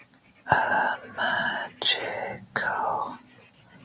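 A woman whispering faintly under her breath in a few short bursts, mouthing the words as she writes them out by hand.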